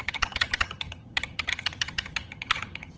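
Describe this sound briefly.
Typing on a James Donkey A3 75% mechanical keyboard fitted with Feker Matcha V2 switches (stock pre-lubed), Holee-modded stock stabilizers and a tape mod. A few scattered keystrokes open.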